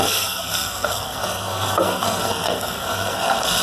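Wooden spatula stirring and scraping onion-tomato masala in a pressure cooker, the masala sizzling steadily as it fries with a little water added. Several short scrapes, the sharpest about halfway through.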